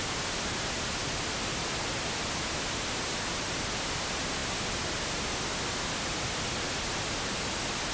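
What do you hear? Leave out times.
Loud, steady static hiss that does not change, with no court sounds standing out through it.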